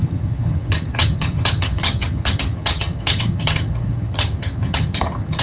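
Rapid run of small plastic clicks, about three or four a second, starting about half a second in, from the ratcheting click or twist end of a pen-style lip product being worked to push the product up; it is slow to come out.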